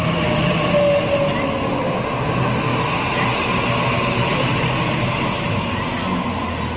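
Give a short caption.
Sydney Trains Waratah Series 1 electric train pulling into the platform and slowing to a stop: a steady electrical hum under a motor whine that falls in pitch as it slows.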